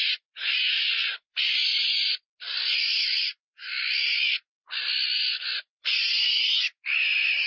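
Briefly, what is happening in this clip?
Lure call of the chồn đèn, the small wild carnivore trapped in Vietnam's highlands.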